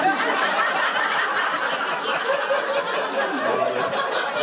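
Audience laughter, breaking out suddenly and staying loud.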